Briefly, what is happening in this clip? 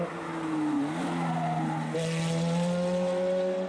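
Ferrari F430's V8 with a straight-pipe exhaust, driven hard on track.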